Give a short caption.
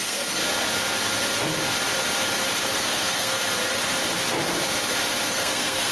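Ikegai NB130P CNC horizontal boring mill running an automatic tool change: a steady hiss with a faint steady whine underneath, and a few soft knocks as the tool-change arm moves tools away from the spindle.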